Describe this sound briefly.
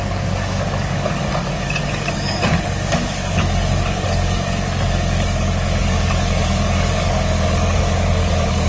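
Heavy earthmoving machine's diesel engine running steadily, its level rising and easing a little.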